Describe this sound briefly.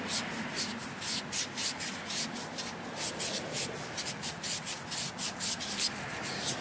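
Hand sanding a paper rocket motor tube with a sanding pad.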